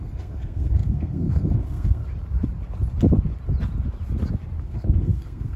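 Footsteps of a person walking on dry dirt and grass: a string of uneven soft thuds, the firmest about halfway through, over a steady low rumble.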